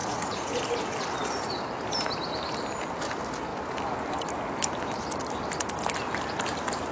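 Canada goose feeding from a hand and dabbling in shallow water: faint, soft clicks and nibbles of its bill, more frequent in the second half. A small bird chirps briefly about one and a half seconds in.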